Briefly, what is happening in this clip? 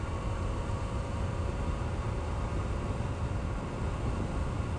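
Yamaha YZF-R6S sport bike's inline-four engine running under way on an uphill road, its pitch drifting slowly up and down, over a loud low rumble of wind on the microphone.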